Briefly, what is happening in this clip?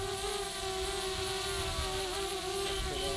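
Small quadcopter drone hovering close by, its propellers giving a steady buzzing whine. The pitch wavers and rises as the drone is caught in the hand.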